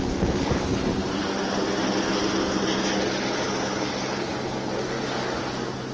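Helicopter flying overhead and away while towing a flag banner, its rotor and engine noise loud and steady, with a low hum that drops in pitch about two and a half seconds in.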